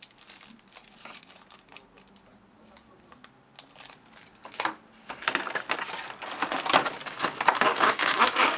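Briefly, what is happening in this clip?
Plastic film wrap crinkling and rustling as a wrapped projector is handled and pulled from its molded plastic packaging tray. A few short rustles come first.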